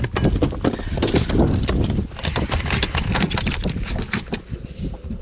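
Rapid, irregular clicks and knocks over a low rumble of wind on the microphone, as a small bass is reeled in and brought aboard a bass boat.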